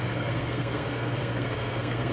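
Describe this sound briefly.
Metal lathe running steadily while a carbide insert turns down a 360 free-machining brass part, with a steady low motor hum.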